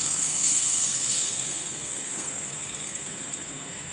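Grated coconut poured from a plate into a stainless steel mixer-grinder jar: a soft, hissing rustle that fades over the seconds.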